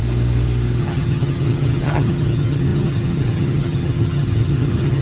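A steady low electrical hum that cuts off abruptly just before the end.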